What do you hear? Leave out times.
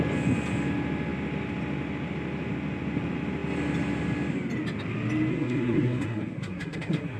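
Ship's deck crane machinery running steadily under load.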